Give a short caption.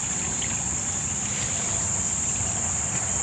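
Steady, high-pitched insect chorus droning without a break, over a faint low wash of background noise.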